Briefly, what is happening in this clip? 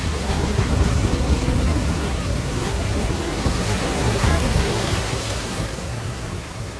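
Rough sea surf breaking and washing in a steady rush of noise.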